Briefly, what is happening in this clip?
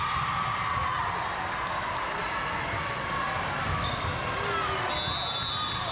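Busy volleyball hall with several courts in play: a steady murmur of spectators and players, volleyballs being hit and bounced, and, several times, a short high whistle tone.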